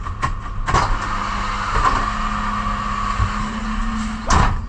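Refuse truck engine running steadily, heard inside the cab as the truck moves slowly, with a hiss through the middle and a few sharp clunks, the loudest near the end.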